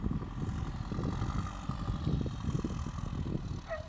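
Wind buffeting the microphone over the distant running of a backhoe loader's diesel engine at work.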